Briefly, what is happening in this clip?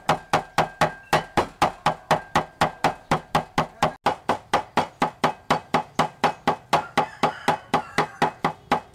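Steel cleaver chopping dried red chillies on a wooden chopping block.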